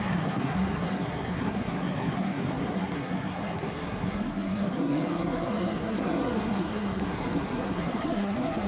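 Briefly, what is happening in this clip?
Caterpillar C13 diesel engine of a NABI 416 transit bus running under way. A high whine rises as the bus pulls, cuts off early on.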